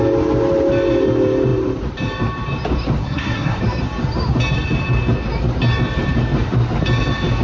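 Steam locomotive No. 3025's chime whistle sounds a long blast that cuts off about one and a half seconds in, over the low running rumble of the moving engine. After that the rumble goes on, with a high squeak coming and going about once a second.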